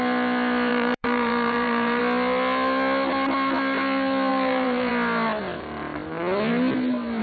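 Volkswagen Beetle drag car's engine held at steady high revs during a burnout, with a very short break about half a second in. Near the end the revs drop, rise once more and fall away.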